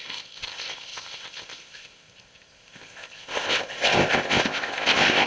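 A plastic salt sack rustling and crinkling as it is handled and held open, in a loud run of crackles over the last two seconds, after a quieter stretch with only faint rustles.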